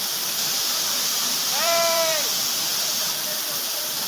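Waterfall pouring steadily into a rock pool, a constant rushing of falling water. About two seconds in, a person gives one short shout that rises and then falls in pitch.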